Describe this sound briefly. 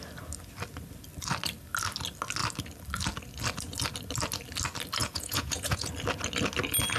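Close-up mouth sounds of a person chewing raw sea cucumber sashimi.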